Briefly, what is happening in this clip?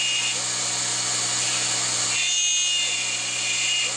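Taig CR19 milling machine running a cutting program: the spindle runs steadily as the cutter works a wooden block.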